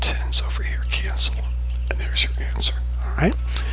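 A man whispering under his breath in a few short, soft hissy bursts, with one quick rising sound near the end, over a steady low electrical hum.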